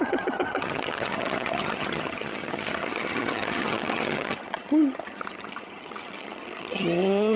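Mountain bike rolling over a rocky dirt trail: tyres crunching on loose stones and a steady rush of many small clicks and rattles, cutting off suddenly about four seconds in.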